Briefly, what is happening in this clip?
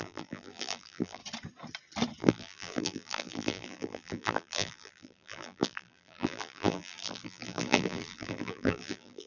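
Irregular knocks and rattles of plastic harvest crates and a hand trolley being moved and handled, with scattered footsteps.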